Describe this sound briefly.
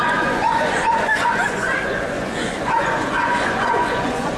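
Dogs yipping and barking in short, high-pitched calls over and over, over steady crowd chatter.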